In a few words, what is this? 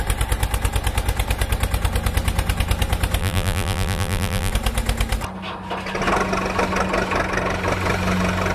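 tractor engine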